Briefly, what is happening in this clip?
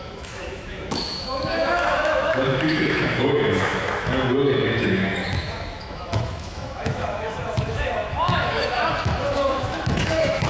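Basketball bouncing on a hardwood court in a large, echoing hall, with players' voices.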